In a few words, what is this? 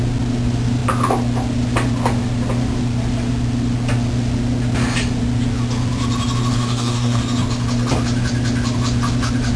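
toothbrush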